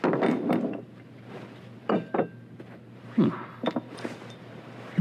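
A handful of soft knocks and scrapes of small pill bottles being set down on a wooden desk and handled, spread through the quiet.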